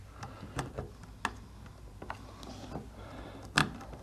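Small clicks and taps of plastic and metal parts as a Telemecanique contact block is fitted by hand onto a push button in a control box. A few light clicks are spread through, with the loudest single click about three and a half seconds in.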